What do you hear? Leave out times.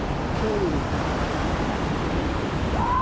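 Steady rushing of a waterfall.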